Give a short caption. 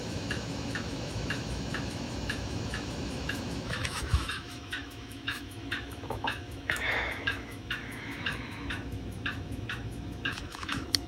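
Lenovo ThinkPad T490 cooling fan running steadily at the side vent while the BIOS flashes.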